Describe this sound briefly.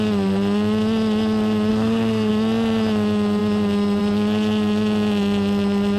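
Multirotor drone's electric motors and propellers running, heard loud through the drone's own camera, a steady buzz whose pitch dips and recovers several times as the throttle changes.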